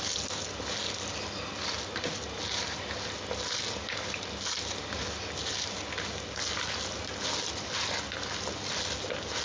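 Gloved hand mixing and kneading chopped onion, chilli, coriander and flaked mackerel in a plastic bowl: irregular rustling pats with a few sharp clicks.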